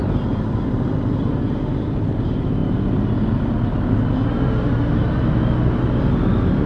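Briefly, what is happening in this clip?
Motorcycle engines running at low speed in a slow-moving group of bikes, over a steady low rumble of road and wind noise.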